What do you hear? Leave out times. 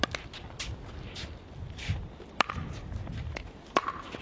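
A doubles pickleball rally.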